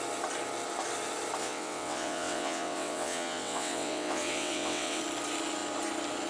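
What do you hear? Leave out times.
Milking machine running on a cow: a steady vacuum hiss and hum.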